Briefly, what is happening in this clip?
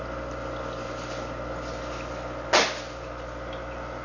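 Aquarium pump and filter running: a steady motor hum with water splashing and moving at the surface. A few short knocks break in.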